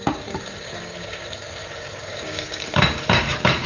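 Arborio rice simmering in freshly added hot stock in a stainless steel pot, a faint steady sizzle. About three seconds in, three sharp clinks of metal against the pot.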